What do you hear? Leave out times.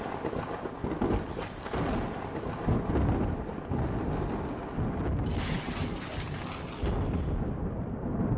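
Thunder rumbling and rolling in repeated surges.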